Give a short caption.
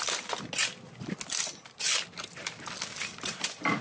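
Hand shovels scraping over dirt and rubble and dumping broken bricks and debris into a metal wheelbarrow: a steady run of irregular scrapes, clinks and clatters.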